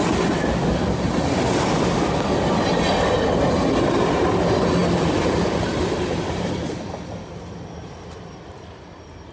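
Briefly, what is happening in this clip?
Freight train of tank cars rolling past close by, its steel wheels clattering over the rail joints.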